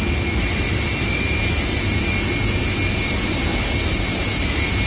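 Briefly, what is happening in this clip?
Tammermatic T700 Lux touchless rollover car wash at work: the high-pressure pump and spray jets run with a steady hum and hiss.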